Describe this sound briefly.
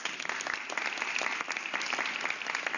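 A small audience clapping.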